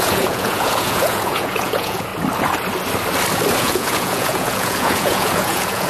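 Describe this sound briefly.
Lake water sloshing and splashing among shoreline boulders as a Labrador retriever wades and paddles through the rocky shallows, a steady irregular wash of small splashes.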